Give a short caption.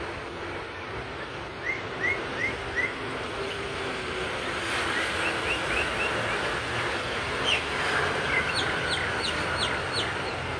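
Bird calls in three short runs of quick chirps.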